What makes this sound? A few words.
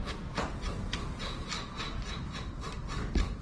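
hand tool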